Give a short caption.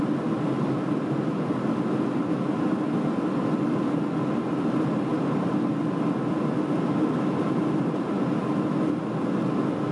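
Cabin noise of a Boeing 737 airliner in flight: the steady roar of the jet engines and rushing air, heard from a window seat, with a faint steady whine over it.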